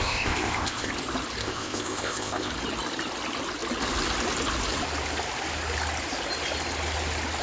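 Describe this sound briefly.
A small shallow stream running over stones in a steady trickle.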